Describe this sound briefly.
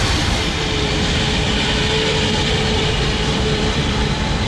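Self-propelled forage harvester running steadily as it chops corn for silage, with a silage truck running alongside.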